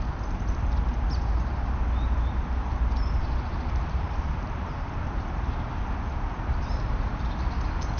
Soundscapes > Other
A morning recording from Hopwas Woods, Staffordshire. Zoom F3. Stereo. EM272Z1 Mics.
forest, nature, birds, field-recording, ambience, woods, traffic, woodland, distant-gun-fire